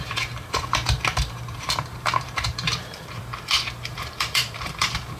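Irregular light plastic clicks and taps as a battery-operated toy flying eagle is handled and its battery compartment opened, with one sharper click about three and a half seconds in.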